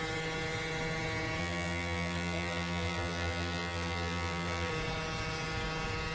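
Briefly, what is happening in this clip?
Wind and road noise of travel at high speed.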